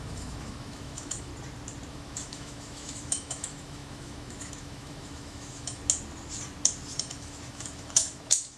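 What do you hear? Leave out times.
Schneider Xenon lens being turned onto the thread of a Kodak Retina Reflex IV camera body.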